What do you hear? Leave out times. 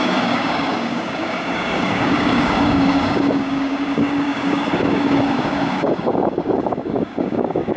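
DB Regio double-deck regional train running in along the platform.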